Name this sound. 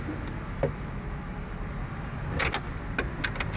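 wrench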